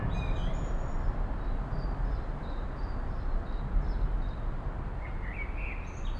Wik, Kiel, Deutschland - Under the bridge
Directly under the bridge with lots of traffic, low frequency rumble from the maintenance chambers and gangways on the lower side of the bridge, audible expansion gaps, birds singing, wind in the trees, a jogger passing by
Binaural recording, Zoom F4 recorder, Soundman OKM II Klassik microphone with wind protection
Kiel, Germany